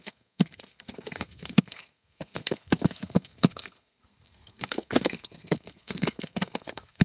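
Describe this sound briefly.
Nylon fishing handline being hauled in hand over hand: repeated rustling and scraping of the line in bursts, with irregular sharp clicks and knocks.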